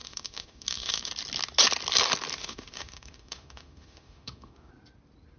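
Foil trading-card pack being torn open and its wrapper crinkled, loudest between about a half and two and a half seconds in, then dying away to light handling of the cards.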